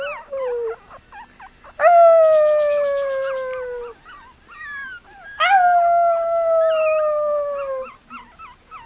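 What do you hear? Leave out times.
Chihuahua puppy howling.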